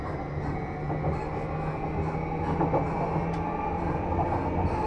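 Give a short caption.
Inside a moving JR East E235 motor car: the Mitsubishi SiC-MOSFET VVVF inverter and traction motors whine in several tones, some slowly rising, over the running rumble. Wheels click now and then over rail joints, and the whole sound grows gradually louder.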